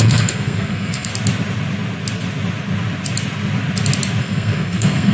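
Computer keyboard keys clicking in short, irregular clusters, over a low steady hum.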